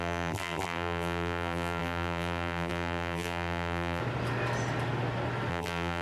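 An egg knocked twice against the rim of a bowl to crack it, two sharp taps about a quarter-second apart, followed by a steady low hum of room noise.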